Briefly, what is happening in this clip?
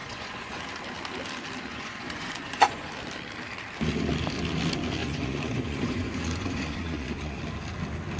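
Toy steam locomotive running on plastic track: a steady rattling hum from its motor and wheels, with three sharp clicks along the way.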